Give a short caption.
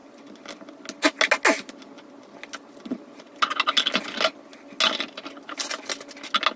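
Plastic Lego bricks clicking and rattling as they are handled, snapped together and set down on a wooden table, in irregular spells of small clicks with quieter gaps between.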